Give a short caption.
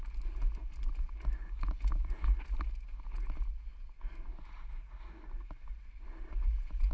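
Wind buffeting the microphone as a Santa Cruz Nomad mountain bike descends a dirt trail at race speed, tyres rolling over the dirt, with scattered clicks and knocks from the bike over rough ground.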